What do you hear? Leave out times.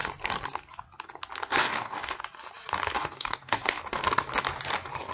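Plastic mailer bag crinkling and rustling in irregular bursts as it is cut open with scissors and handled.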